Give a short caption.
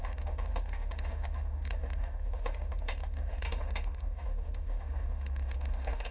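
Wind buffeting the microphone of a camera mounted on a machine riding down a rocky dirt trail, heard as a steady low rumble. Over it run constant rattles and clicks from rolling over loose rock and gravel.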